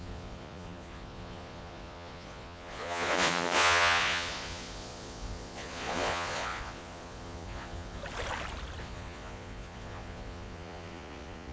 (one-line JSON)
{"title": "后沃海濱公園, Beigan Township - Waves and tides", "date": "2014-10-15 14:01:00", "description": "Waves and tides, Small beach, Tide\nZoom H6 +Rode NT4", "latitude": "26.22", "longitude": "120.00", "altitude": "1", "timezone": "Asia/Taipei"}